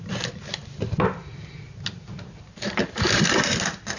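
Handling noise on a wooden workbench as side cutters are picked up and objects moved about: a few light clicks, a sharp knock about a second in, then about a second of scraping near the end.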